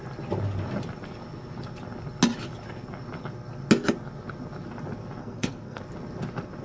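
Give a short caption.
Pot of vegetable soup boiling on a stove, a steady bubbling, with about eight sharp clinks of a metal ladle against the aluminium pot as it is stirred.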